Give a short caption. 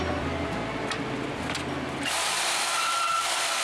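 Portable band saw cutting through a metal rod clamped in a vise.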